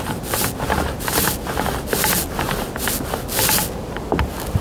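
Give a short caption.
Small foam paint roller rolled back and forth over bare wooden cabin-roof planking, laying on a coat of epoxy.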